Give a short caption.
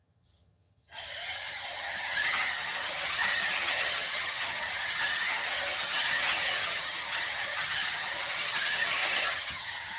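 1:43-scale Carrera GO slot cars running on the plastic track: a steady whirring buzz of their small electric motors and rolling wheels.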